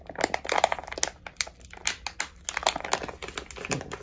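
Crinkly plastic toy packaging crackling in a fast, irregular run as it is bitten and tugged at to tear it open without scissors; the packet holds and does not tear open.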